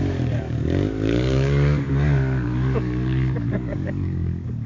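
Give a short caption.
Off-road vehicle engine running and revving.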